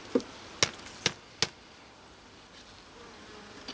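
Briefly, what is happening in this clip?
Wooden beehive frames knocking and clacking against each other and the box as they are shifted by hand.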